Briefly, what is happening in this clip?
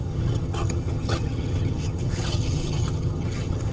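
Workbench handling noise: scattered clicks, scrapes and snips of small parts and wire as a battery box is fitted to a small FM radio kit board.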